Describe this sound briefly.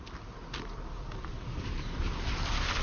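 A car passing close by on a wet concrete road.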